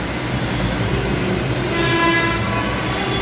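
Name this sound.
train horn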